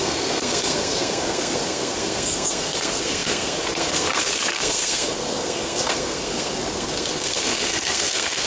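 Paper rustling and crackling as a letter is taken out of its envelope and unfolded, in a few short bursts, the fullest about halfway through and again near the end, over a steady faint background ambience.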